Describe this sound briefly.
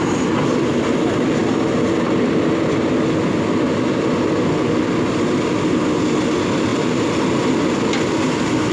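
JCB backhoe loader's diesel engine running steadily under load while the backhoe arm digs.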